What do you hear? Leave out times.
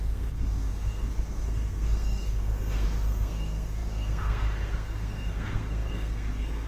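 Outdoor city ambience: a steady low rumble of traffic, with a faint high beep repeating at an even pace through most of it, like a vehicle's reversing alarm.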